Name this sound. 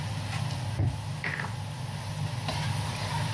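seasoning bottle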